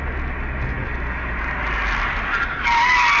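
Dash-cam recording of a car on the move: loud steady road and engine rumble heard from inside the cabin, starting suddenly just after the start. About two and a half seconds in it cuts to another dash-cam recording where a steady high-pitched tone sits over the road noise.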